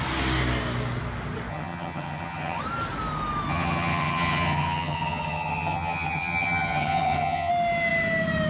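Road traffic passing close by, cars, vans and motorbikes going past one after another with engine rumble and tyre noise. About two and a half seconds in, a single whistle-like tone rises sharply, then slides slowly and steadily down in pitch until the end.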